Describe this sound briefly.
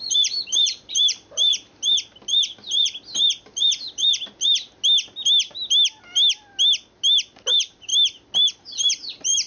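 Baby chicks peeping.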